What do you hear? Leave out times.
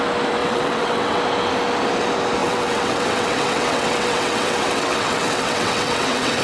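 Fiat ALn 663 diesel railcar running as it rolls slowly in to stop at the platform.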